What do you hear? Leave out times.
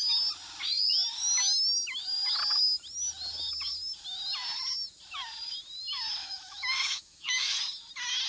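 Chinese hwamei nestlings begging at the nest.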